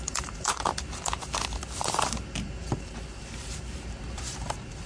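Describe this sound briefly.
Plastic shrink-wrap being torn and peeled off a CD case, crinkling.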